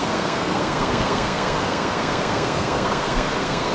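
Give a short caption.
A shallow, stony river running, a steady, even rush of water.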